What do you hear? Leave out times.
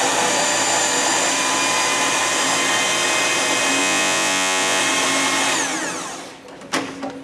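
Food processor puréeing artichoke hearts, olives and capers into tapenade, its motor running with a steady whine.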